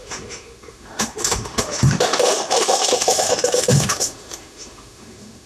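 Ice cubes clattering out of a fountain drink dispenser into a paper cup: a rapid rattle of many small hits starting about a second in and stopping about three seconds later, with a couple of dull knocks of the cup against the dispenser.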